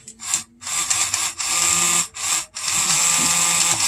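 The small electric motor and drive of a Franklin Mint HO-scale NYC Hudson locomotive, spinning its wheels under power from hand-held test leads. It starts and stops a few times, then runs steadily with a high whine, as the freshly straightened wheels are tested.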